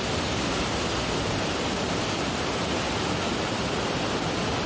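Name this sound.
waterfall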